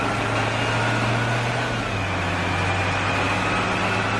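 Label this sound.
dump truck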